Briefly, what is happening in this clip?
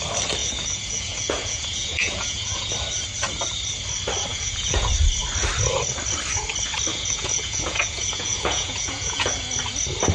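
Night insects, crickets, chirping in a steady, fast, even pulse.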